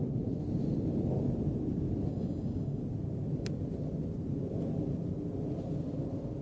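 Wind buffeting the phone's microphone: a steady low rumble, with a single sharp click about three and a half seconds in.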